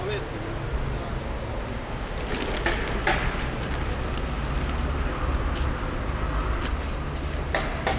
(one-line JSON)
{"title": "Lychakivs'kyi district, Lviv, Lviv Oblast, Ukraine - Vinnikivskiy Market", "date": "2015-04-04 09:15:00", "description": "Among vendors at the sidewalk in front of the market, selling home-grown and -made produce. Binaural recording.", "latitude": "49.84", "longitude": "24.05", "altitude": "312", "timezone": "Europe/Kiev"}